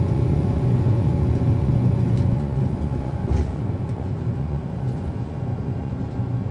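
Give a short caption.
Cummins ISL9 diesel engine of a 2010 NABI 416.15 transit bus, heard from inside the bus as it drives, a steady drone with slowly drifting pitch.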